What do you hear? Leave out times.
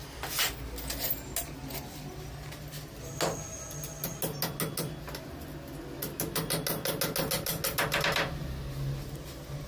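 Hammer tapping at the base of a stainless steel railing post to seat it in its socket in a stair step: a few separate knocks.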